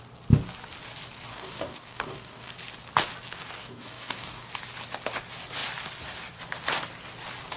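Bubble wrap crinkling and crackling as it is pulled open and unwrapped by hand, with a soft thump about half a second in.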